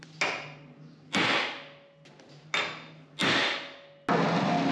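A hammer strikes metal four times, each blow ringing on as it fades, over a low steady hum. About four seconds in, a loud, steady mechanical noise starts abruptly.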